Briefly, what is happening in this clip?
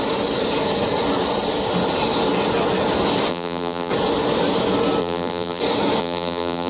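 Steady, even hiss of running machinery.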